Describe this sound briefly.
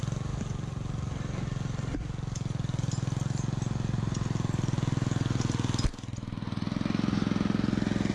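Homemade garden tractor's small engine running steadily through a home-built muffler while the tractor pushes snow with a front plow blade.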